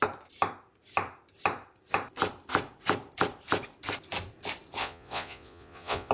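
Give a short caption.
A small press-top electric food chopper whirs in three short pulses, mincing vegetables in its glass jar.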